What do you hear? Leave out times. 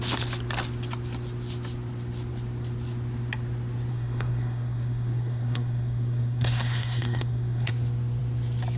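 A long paper till receipt being handled and unrolled.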